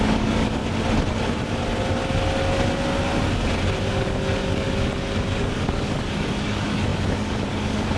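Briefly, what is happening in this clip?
1998 Honda Prelude Type SH's 2.2-litre VTEC four-cylinder engine at full throttle, heard from inside the cabin.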